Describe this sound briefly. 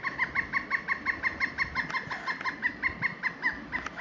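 Pileated woodpecker calling.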